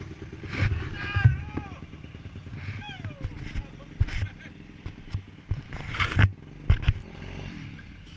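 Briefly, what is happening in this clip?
Enduro dirt-bike engines running and revving in short bursts on a rough trail, pitch rising and falling with the throttle, with several sharp knocks and clatter as the bikes bang over rocks and ruts.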